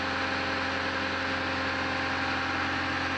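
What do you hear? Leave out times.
Water-well drill rig's engine and hydraulic power unit running steadily at a constant speed, an even mechanical drone with a fixed hum.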